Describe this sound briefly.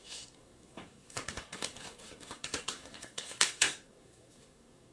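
Tarot cards being handled: a few soft rustles.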